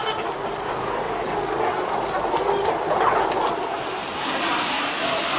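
Dense din of a crowded barn of hens clucking and calling all at once, with a louder single call right at the start.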